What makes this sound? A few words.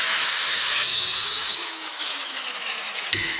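angle grinder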